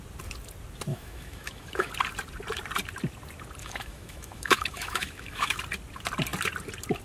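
Wet mud and water squelching and sloshing as a hand digs and gropes inside a mud hole, in irregular clusters of short wet sounds.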